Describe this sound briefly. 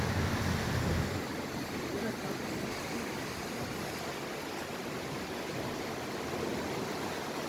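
Heavy rain pouring down steadily, a dense even hiss.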